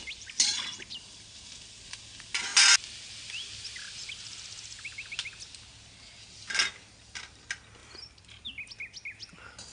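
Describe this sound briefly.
Chopped vegetables sizzling loudly in hot oil in a kadhai, stirred with a metal spatula.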